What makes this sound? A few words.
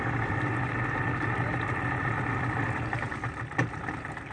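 outboard motor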